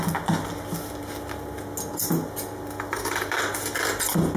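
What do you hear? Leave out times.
Hand work on carbon-fibre prepreg at a metal worktable: scattered taps, clicks and handling noises as the sheet is pressed onto a mould, with metal scissors and tools clinking on the table. A faint steady hum runs underneath.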